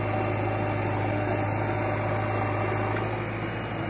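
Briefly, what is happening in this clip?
JCB 3DX backhoe loader's diesel engine running steadily while the backhoe arm digs.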